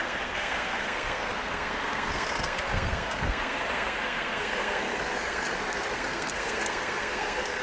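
Steady rushing background noise, with a few light clicks and two dull knocks about three seconds in as a table fan's plastic back cover is pulled off its housing.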